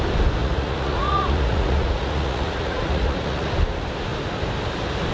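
Ocean surf breaking and washing up the beach, a steady rushing noise, with wind buffeting the microphone as a low, uneven rumble.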